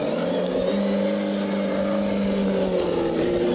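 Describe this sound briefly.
Quarter-scale RC4WD Killer Krawler 2 crawler driving, its twin DeWalt 18 V brushed motors and gear drive whining steadily, the pitch rising and falling with the throttle.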